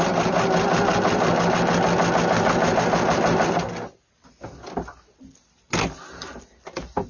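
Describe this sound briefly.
Sewing machine stitching a diagonal seam across two overlapping cotton binding strips.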